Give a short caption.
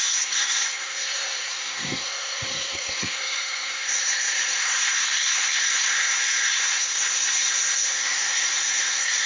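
Dremel rotary tool running at high speed with a grinding stone bit: a steady motor whine over the rasp of the stone grinding along the cut edge of a metal spoon.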